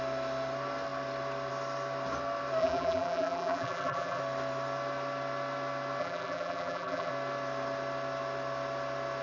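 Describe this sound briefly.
Case 580C backhoe's engine and hydraulics running steadily, heard from the operator's seat, as the boom and bucket are worked. The sound swells briefly a few times under load.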